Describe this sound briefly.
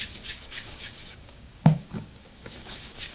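Floured bread dough being rolled into balls between the palms.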